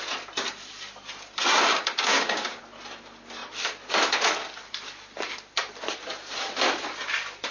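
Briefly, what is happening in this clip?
Sheet-metal computer case panels being handled and fitted together by hand: irregular clacks, knocks and scrapes of thin metal.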